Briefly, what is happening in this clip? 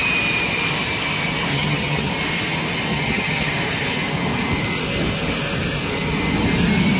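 F/A-18 fighter's twin jet engines on a carrier flight deck: a whine that falls slowly in pitch.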